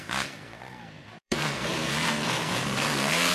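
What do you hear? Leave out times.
Racing ATV (quad) engines revving hard under load as quads climb a steep dirt hill, the pitch rising and falling with the throttle.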